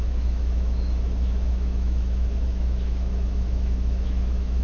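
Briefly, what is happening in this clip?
A steady low hum that does not change, with a fainter steady tone above it.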